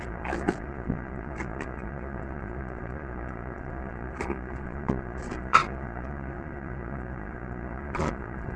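Wooden spatula stirring shrimp masala in a stainless steel pot, giving scattered short knocks and scrapes against the pot, the loudest about five and a half seconds in, over a steady background hum.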